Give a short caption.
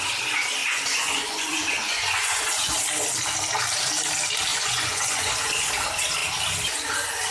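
Whole tilapia shallow-frying in hot mustard oil in a kadai: a steady sizzling hiss with many small crackles.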